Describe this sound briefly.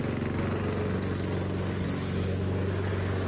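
Petrol engine of an Aldi Ferrex 20-inch self-propelled lawn mower running at a steady speed.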